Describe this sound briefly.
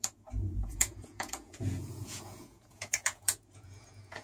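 Buttons on a toy RC submarine's small handheld remote clicking irregularly as it is steered forward and back.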